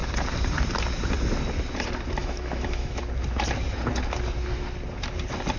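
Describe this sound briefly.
Mountain bike being ridden down a trail: steady wind rumble on the microphone under irregular sharp knocks and rattles as the tyres, chain and frame hit bumps.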